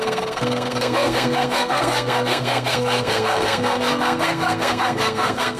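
Hand saw cutting a mahogany strip in a mitre block, with quick, even back-and-forth strokes, about five a second, from about half a second in.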